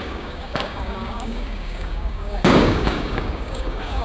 白西里, Tongxiao Township - walking in the Street
Traditional temple fair, Fireworks and firecrackers sound
Miaoli County, Tongxiao Township, 9 March 2017